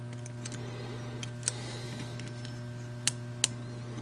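Scattered small metallic clicks of a hex key engaging and tapping the socket-head clamp screws on a model engine's crankshaft fitting, with two sharper clicks near the end, over a steady low hum.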